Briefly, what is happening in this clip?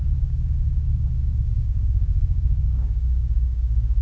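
Steady low rumble of a vintage pickup truck's engine as it drives slowly across the field.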